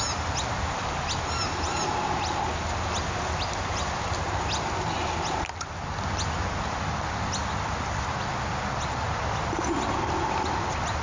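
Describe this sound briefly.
Birds chirping and calling: many short, high chirps scattered throughout.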